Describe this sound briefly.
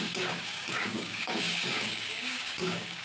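A flat metal spatula scrapes and knocks against a kadai, stir-frying shredded potato and egg in oil, with a steady sizzle underneath.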